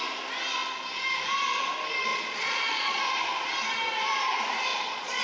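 A group of children shouting and cheering for racing swimmers, many high voices overlapping.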